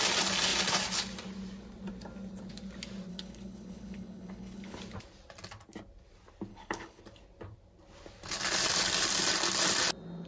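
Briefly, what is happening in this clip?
Plastic biscuit packaging crinkling and rustling in several bursts as it is handled.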